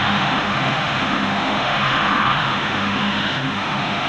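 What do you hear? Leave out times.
Boeing KC-135R Stratotanker's four CFM F108 turbofan engines at takeoff power as the jet climbs away after liftoff: a steady rushing jet noise.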